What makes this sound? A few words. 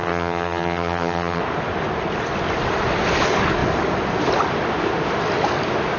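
sea waves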